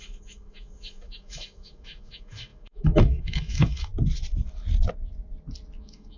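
Rustling, scraping and small clicks of hands working at the base of a solar panel among dry leaves and soil, with a louder flurry of scrapes and knocks a little past the middle.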